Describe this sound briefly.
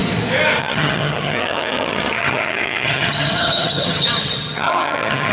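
Basketball game in a gymnasium: a basketball bouncing on the hardwood court, brief high sneaker squeaks and players calling out, all echoing around the large hall.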